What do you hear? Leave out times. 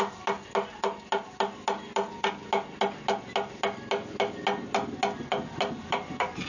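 Hammer tapping a piston down through a ring compressor into the cylinder of a Dongfeng R175 single-cylinder diesel.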